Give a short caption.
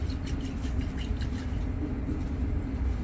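A steady low background hum with scattered light clicks and ticks as glass lab ware is handled: an Erlenmeyer flask being shaken and set down beside a small beaker.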